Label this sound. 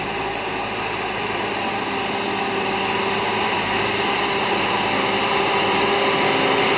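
bulldozer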